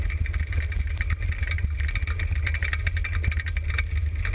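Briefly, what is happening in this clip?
Four-wheeled dryland dog-sled rig rolling fast over a dirt forest trail: a steady low rumble of the wheels and frame.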